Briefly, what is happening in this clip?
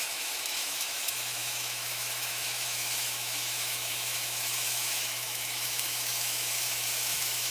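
Food frying in a pan.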